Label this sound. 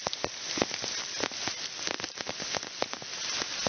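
rain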